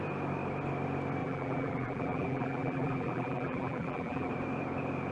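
Motorcycle engine running at a steady cruise, heard from the rider's seat.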